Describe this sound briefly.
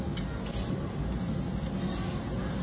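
Beef sizzling on a steel teppanyaki griddle, with a spatula and knife scraping and clicking against the hot plate several times over a steady low hum.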